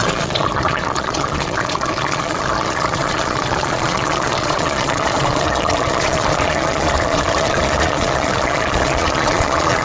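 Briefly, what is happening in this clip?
Goat stew bubbling steadily at a boil in a pot, being stirred with a silicone spatula; the liquid is being boiled down to thicken the gravy.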